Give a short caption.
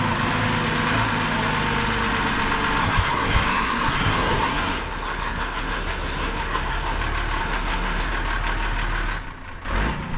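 Old red tipper truck's engine running at idle.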